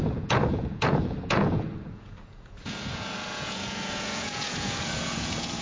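Hammer driving a nail into a wooden pallet slat: four sharp strikes about half a second apart, fading out by about two seconds in. From about three seconds in, a steady outdoor background noise.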